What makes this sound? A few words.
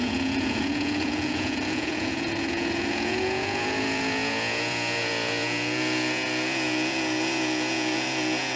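pickup truck engine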